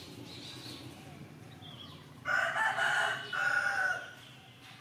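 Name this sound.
bird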